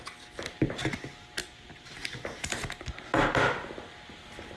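Trading cards being handled: scattered small clicks and scrapes of card stock, then a louder pair of taps about three seconds in as the stack of cards is set down on the mat.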